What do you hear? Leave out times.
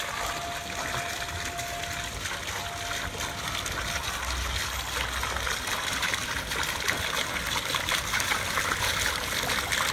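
A garden fountain's water jet splashing down from an urn-shaped bowl into its basin, a steady splashing.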